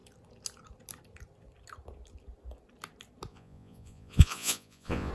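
Biting and chewing a corn-shaped wafer ice cream bar: scattered crisp crunches of the wafer, with one louder knock about four seconds in. Near the end it cuts to steady outdoor traffic noise.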